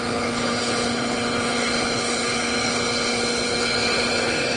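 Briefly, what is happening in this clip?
Knight 50 3D radio-controlled model helicopter in flight.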